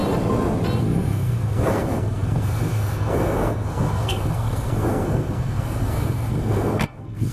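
A motorcycle engine idling steadily, with vehicles passing close by on the road, each one swelling and fading in turn. Near the end the sound drops away abruptly for a moment.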